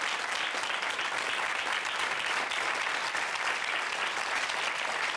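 Studio audience applauding, a steady dense patter of many hands clapping.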